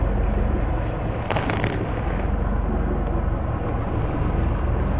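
Inboard boat engine running steadily at trolling speed, a low even drone, with a brief faint rattle of clicks about a second in.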